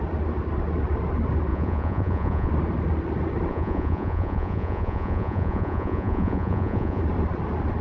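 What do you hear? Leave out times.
A car driving at highway speed, heard from inside the cabin: a steady deep rumble of road and tyre noise with engine hum, unchanging throughout.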